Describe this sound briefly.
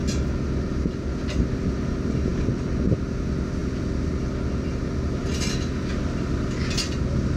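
Excavator-mounted vibratory hammer rig for driving concrete sheet piles running steadily with a dense, even drone.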